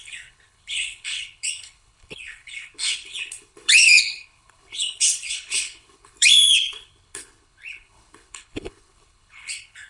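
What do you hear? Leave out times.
Cockatiel calling: scattered short chirps and squawks.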